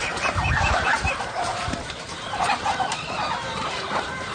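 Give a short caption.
Chickens clucking around a farmyard, with a rooster crowing.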